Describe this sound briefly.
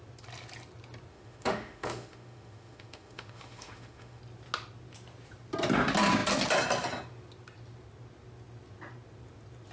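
Hot pickling brine being ladled and poured into canning jars.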